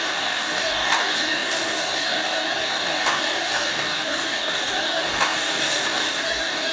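Water running steadily from a bathtub tap onto hair and into the tub while the hair is rinsed, with a faint click about every two seconds.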